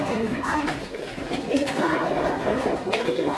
Wiehl, Deutschland - Tropfsteinhöhle Wiehl / Stalactite Cave Wiehl
Mit einer Gruppe in der Tropftsteinhöhle.
With a group in the Stalactite Cave Wiehl.